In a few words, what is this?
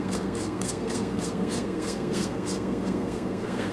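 paper towel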